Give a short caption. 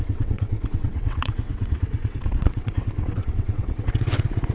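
Motorcycle engine running at low, steady revs, with a few sharp knocks and clatters as the bike jolts over a rough track.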